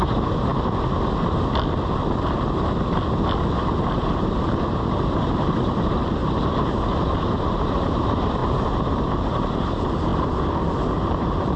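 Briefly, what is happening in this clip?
Small speedboat running at speed, heard from a bow-mounted action camera.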